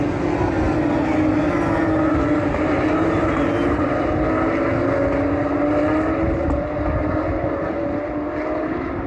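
Several Porsche 911 GT3 Cup race cars' flat-six engines at racing speed, passing and pulling away. Their pitch dips and then climbs as they accelerate, and the sound gradually fades toward the end.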